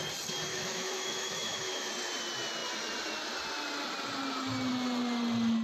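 Table saw running, a steady loud whine that slowly drops in pitch, then cuts off abruptly about five and a half seconds in.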